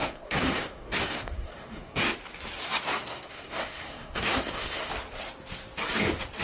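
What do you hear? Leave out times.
Hand snow shovel with an orange plastic blade and an aluminium edge scraping and scooping packed snow.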